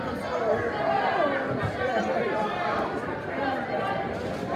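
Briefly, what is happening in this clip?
Many voices overlapping, spectators and people at mat side talking and calling out, carrying in a large gymnasium.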